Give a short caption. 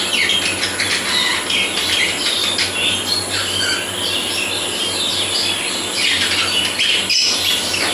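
Budgerigars chattering and chirping with quick, high warbling calls.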